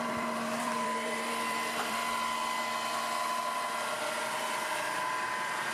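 Southwestern Industries K3 knee mill's variable-speed head running under power, a steady machine hum and whine made of several steady tones. The head sounds good.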